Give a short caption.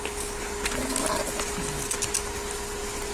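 A few light clicks and taps of metal chopsticks against a stainless steel pot and against each other as onion is added, over a steady hum.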